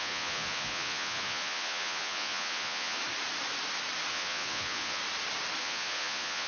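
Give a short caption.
Waterfall: thin streams of water falling down a steep rock face and splashing onto the stone, an even, steady hiss.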